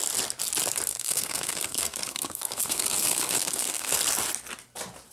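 Clear plastic packaging bag crinkling as it is handled and opened, stopping about four and a half seconds in, with a few faint rustles after.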